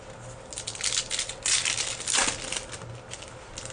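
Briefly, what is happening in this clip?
Trading-card pack wrappers being torn open and crinkled and crushed in the hands.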